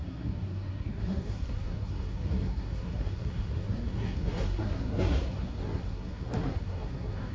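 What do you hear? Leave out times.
Inside a moving commuter train carriage: the steady low rumble of the car running on the rails.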